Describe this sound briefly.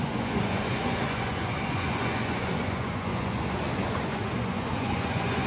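Two coupled Eurostar Siemens Velaro e320 high-speed trainsets passing through the station without stopping.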